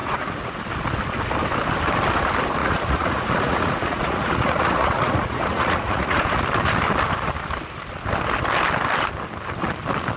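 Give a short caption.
Wind rushing over the microphone of a moving motorcycle, with the motorcycle's engine and road noise underneath.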